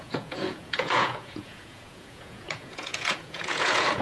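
Passap double-bed knitting machine: a sharp clack about a second in and a few lighter clicks as the lock is handled, then a rattling scrape near the end as the lock slides across the needle beds, knitting a row.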